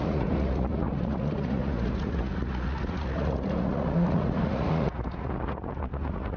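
Wind rumbling on the microphone over the noise of road traffic going past, with a steady hum that cuts off abruptly about five seconds in.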